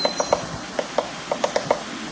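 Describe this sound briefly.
Eurasian three-toed woodpecker chiselling out its nest hole in a tree trunk.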